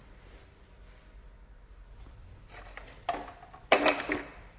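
Brief handling knocks and rustles, the two loudest about three and three and a half seconds in, over a low steady hum.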